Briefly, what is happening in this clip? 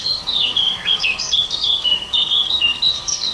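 Birds chirping and calling outdoors in two long, busy stretches of short high notes.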